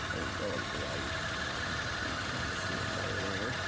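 2017 Mitsubishi Mirage G4's three-cylinder engine idling with a steady hum.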